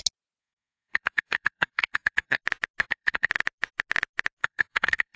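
Simulated phone-keyboard typing clicks from a texting-story app, a quick even run of several taps a second for about four and a half seconds while a reply is typed out. Before the typing there is the fading end of a message chime and a couple of taps. A rising send whoosh starts at the very end.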